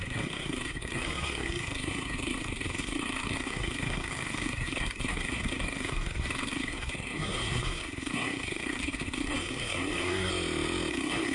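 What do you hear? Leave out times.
KTM enduro dirt bike's engine running steadily as it is ridden over a rough dirt trail, with constant rattling and clatter from the bike.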